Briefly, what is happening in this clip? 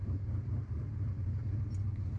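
Modified Jeep Wrangler engine running at low, steady crawling speed as the Jeep climbs over sandstone rock ledges.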